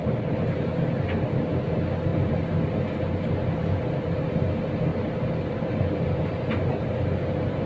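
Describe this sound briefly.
Steady, unchanging hum with one constant tone over a low rumbling noise, with a few faint clicks.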